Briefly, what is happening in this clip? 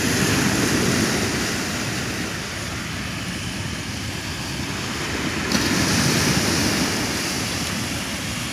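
Lake Michigan surf: small waves breaking and washing onto a sandy beach.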